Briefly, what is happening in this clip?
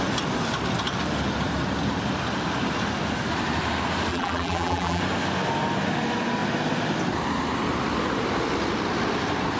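Heavy lorries and cars going round a roundabout: steady, loud traffic noise with the diesel engines of articulated lorries pulling through.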